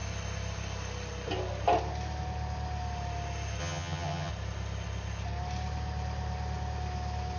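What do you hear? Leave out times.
Bobcat skid-steer loader's engine running steadily while its loader lifts a heavy load, with a steady whine above the engine hum.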